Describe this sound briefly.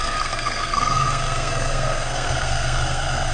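Electric fishing reel winding a hooked fish up from deep water.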